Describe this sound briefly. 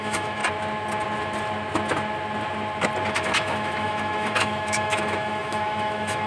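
Scattered clicks, taps and metal knocks of a desktop power supply unit being unscrewed and pulled out of a steel PC case, its cables rattling as it is lifted.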